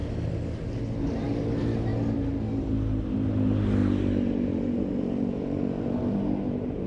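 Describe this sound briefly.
Wind buffeting the action-camera microphone while riding a bicycle on a road.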